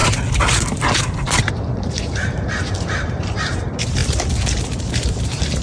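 A crow cawing four or five times in quick succession about two seconds in, over a steady low rumble. A few sharp clicks come in the first second and a half.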